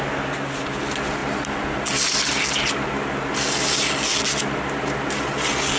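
A hand-forged 52100 carbon-steel knife slicing through a sheet of newspaper, testing its edge: a short crisp rasping cut about two seconds in, then a longer run of slicing about a second and a half later. A steady low hum runs underneath.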